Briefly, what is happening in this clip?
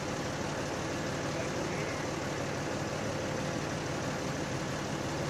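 Mobile crane truck's engine running steadily while the crane holds a tower section on its hook.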